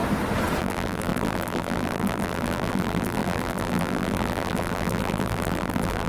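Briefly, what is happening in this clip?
Steady rainfall on hard surfaces with low rumbles of thunder.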